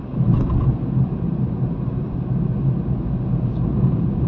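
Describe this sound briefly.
Car interior driving noise.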